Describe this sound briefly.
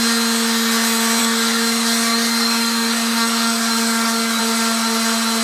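Makita M9204 random orbit sander running at full speed, a steady motor hum, while an abrasive cleaning stick is held against its spinning 80-grit disc to clear the clogged finish dust from the paper.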